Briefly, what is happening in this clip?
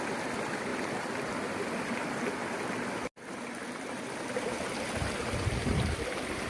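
Rushing water of a monsoon stream or waterfall, flowing steadily.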